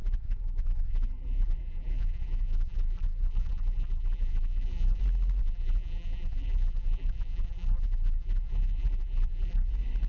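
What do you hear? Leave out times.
A vehicle driving slowly along a street: a steady, heavy low rumble of engine and road noise, picked up by a camera mounted on the vehicle.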